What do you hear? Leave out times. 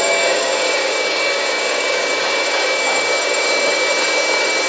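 Steady whirring hum of a fan, with faint thin high-pitched whines held on one note.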